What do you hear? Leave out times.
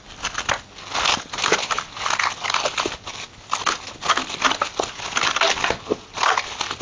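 Clear plastic cling film crinkling as it is stretched and pressed over a small glass.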